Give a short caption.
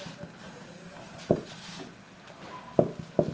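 A rolling pin knocking and tapping against the board while puran poli dough is rolled out.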